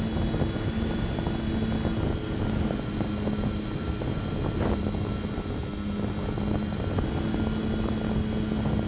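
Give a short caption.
Twin electric motors and propellers of an FT Bronco foam RC plane, heard from its onboard camera with rushing air noise.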